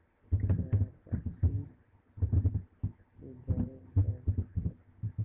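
A person's voice in several short, unclear stretches, like mumbled speech with no words made out, with a few faint clicks among them.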